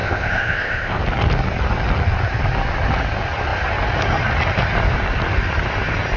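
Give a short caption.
Boeing 777-200LR's twin GE90 turbofans at takeoff thrust.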